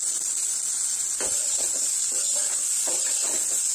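Raw plantain pieces sizzling gently in a metal kadai on slow fire, while a metal spatula scrapes and tosses them against the pan a few times.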